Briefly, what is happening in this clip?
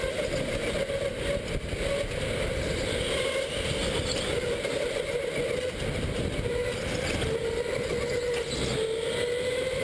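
Electric go-kart motor whining under the driver, its pitch climbing as the kart accelerates and dropping back into corners, several times over, above a constant rumble of tyres and wind noise.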